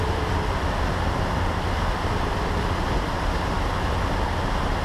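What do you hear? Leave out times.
Propeller engines of several single-engine planes flying in formation, running steadily.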